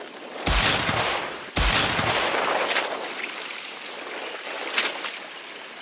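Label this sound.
waves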